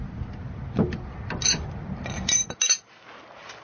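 Wrench and metal fuel-line fitting clinking and scraping as the line is undone from an inline fuel filter. There are a few sharp clinks, bunched near the three-second mark, over a low rumble that stops just before then.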